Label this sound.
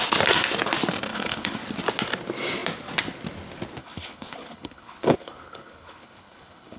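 paper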